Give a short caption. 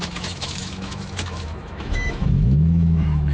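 Car engine heard from inside the cabin.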